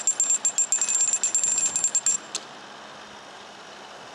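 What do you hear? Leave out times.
Metallic clicking of a canal lock paddle's ratchet and pawl as it is wound with a windlass.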